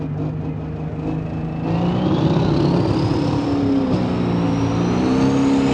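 Pro Stock pulling tractor's turbocharged diesel engine running steadily, then about two seconds in it gets louder as it accelerates, with the turbo's whistle climbing steadily in pitch.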